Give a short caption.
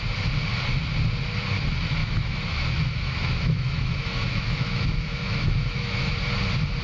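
Racing powerboat running at speed, heard from a camera mounted on its deck: a steady, loud engine drone mixed with wind buffeting the microphone and water rushing past the hull.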